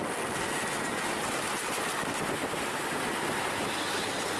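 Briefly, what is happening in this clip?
A vehicle's engine running under load with dense road and wind noise.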